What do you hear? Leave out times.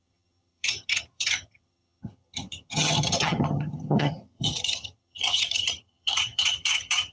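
Toy plastic and wooden fruit pieces being handled: sharp clicks and knocks as halves are fitted together and set down.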